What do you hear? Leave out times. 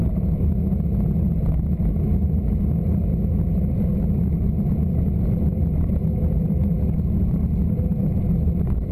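Loud, steady wind rumble on the microphone of a camera mounted on a moving mountain bike, mixed with tyre noise on asphalt.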